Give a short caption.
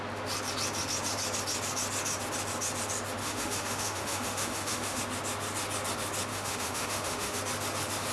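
Peeled mountain yam (yamaimo) grated by hand on a white grater: a continuous rapid rasping scrape of the yam worked back and forth across the teeth.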